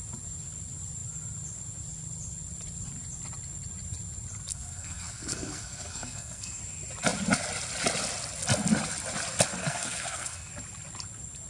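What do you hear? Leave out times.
Water splashing and sloshing as a macaque plunges and swims in a stone-edged pool.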